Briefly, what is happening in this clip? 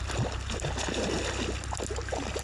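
Fly rod and reel being handled while playing a hooked trout: irregular small clicks and knocks over a steady low rumble.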